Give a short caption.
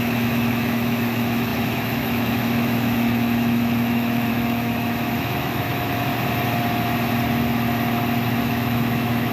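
John Deere 6620 combine running steadily while harvesting wheat: its diesel engine and threshing machinery give a constant drone with a steady hum.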